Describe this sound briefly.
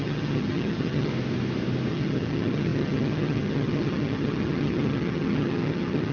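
Case IH Quadtrac 540's six-cylinder diesel engine working steadily under load as it pulls a disc harrow through stubble, with the clatter of the harrow's discs in the soil.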